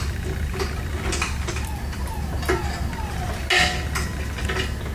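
Small scattered clicks and taps of metal carburetor linkage and parts being wiggled loose by hand on a Honda GCV160 small engine, with one sharp, louder click nearly three and a half seconds in and a few faint squeaks.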